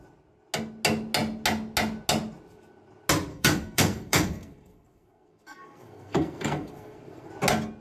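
Hammer tapping the steel chassis rail of a Land Rover Series 2a in, so the new front spring hanger will fit over it. The strikes come in quick runs of about four a second with pauses between, the steel ringing under the blows, then a few single taps near the end.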